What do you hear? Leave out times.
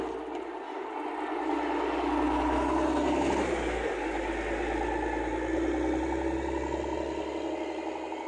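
Diesel engines of a Caterpillar crawler excavator and a motor grader running.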